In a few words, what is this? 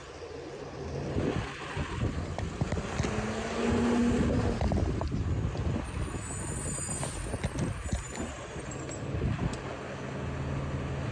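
garbage truck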